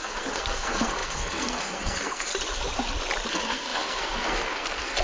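Sea water lapping against shoreline rocks, with a steady low wind rumble on the microphone.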